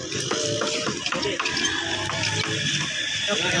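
Hot sand being stirred and scraped in a large iron wok over a wood fire for roasting corn kernels into popcorn, with sharp, irregular clicks throughout.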